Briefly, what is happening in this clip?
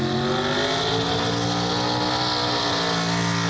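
Pro Stock 4x4 pulling truck's engine at full throttle under load.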